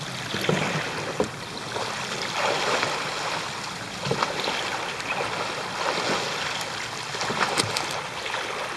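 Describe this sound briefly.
Water splashing and sloshing around a wooden sea kayak and its paddle as the kayaker rolls it over and back up, with a few short sharp clicks.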